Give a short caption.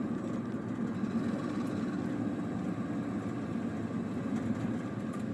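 Volkswagen 2.4 D (AAB) five-cylinder diesel engine running while the vehicle drives.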